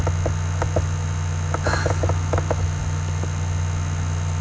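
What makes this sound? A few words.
computer mouse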